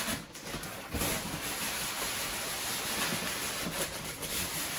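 Cardboard box packaging being handled, a steady rubbing and scraping as the box is slid and moved.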